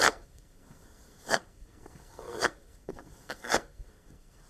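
Plastic squeegee scraping and smearing thick filled epoxy, mixed to a peanut-butter consistency, across a glass-fabric-sheathed wooden panel in several short separate strokes.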